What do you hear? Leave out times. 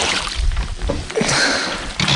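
Water lapping and sloshing against an aluminum boat's hull, with a few short knocks and clatters.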